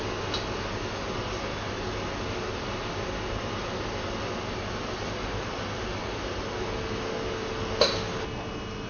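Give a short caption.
Shrimp frying in a hot wok, with a metal ladle scraping and clicking against the pan as it stirs.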